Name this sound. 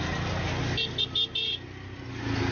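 traffic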